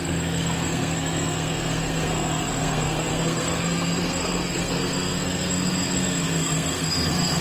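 Homebuilt electric quadcopter's four motors and propellers running in flight: a steady buzzing hum with a thin high whine above it, the pitch shifting slightly about six seconds in.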